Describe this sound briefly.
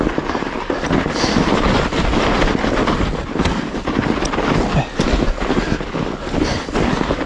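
Mountain bike ridden downhill on a snowy trail: steady rolling noise of the tyres on snow, with frequent clicks and rattles from the bike.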